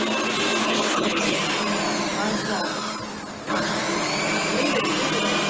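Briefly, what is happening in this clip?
Electric food processor running, mixing butter and egg into cookie batter.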